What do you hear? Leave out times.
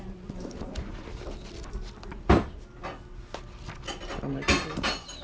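Knocks and light clattering of small objects being handled.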